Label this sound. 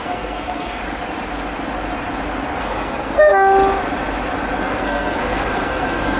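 diesel locomotive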